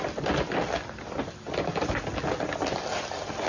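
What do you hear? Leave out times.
A large plastic bag of desiccated coconut crinkling and rustling as it is handled and tipped, with the dry shreds pattering into a bowl.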